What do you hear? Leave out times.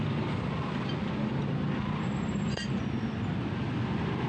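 Steady low mechanical rumble.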